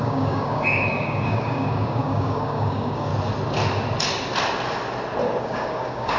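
Ice hockey play in a rink: several sharp clacks of sticks, puck and skates on the ice and boards, a cluster about four seconds in and another near the end, over a steady low hum that drops away after about three seconds.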